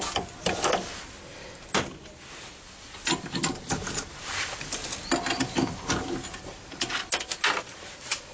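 Steel tools handled at a lathe's four-jaw chuck: irregular metallic clicks, clinks and clunks as the chuck key is fitted into the chuck and worked, with a denser run of clinks a little past halfway.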